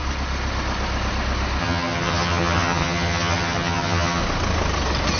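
Farm tractor engine running steadily as the tractor drives through thick bush, heard from close behind; the engine note shifts slightly about two seconds in.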